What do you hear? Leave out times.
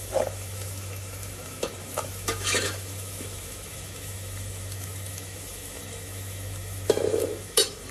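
Chopped onion, chillies and spices frying in oil in an aluminium pot, with a metal ladle clicking and scraping against the pot as it stirs.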